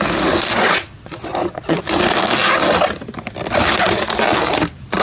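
Latex balloons rubbing against each other and against the hands as they are squeezed and twisted into bubbles, in about four stretches with short pauses between them.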